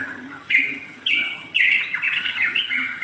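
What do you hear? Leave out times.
Caged yellow-vented bulbul (trucukan) singing.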